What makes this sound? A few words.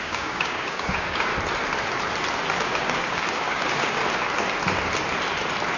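audience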